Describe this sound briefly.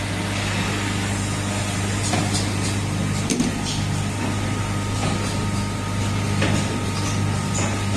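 Automated switch-part assembly machine running: a steady low hum under a continuous hiss, with irregular sharp clicks and clacks from its mechanisms.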